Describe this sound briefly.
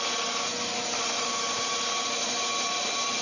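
Band saw running with a steady hum, its blade cutting lengthwise through a wooden hammer-handle blank.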